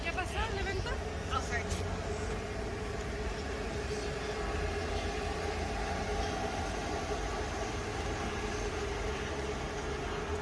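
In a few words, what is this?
background noise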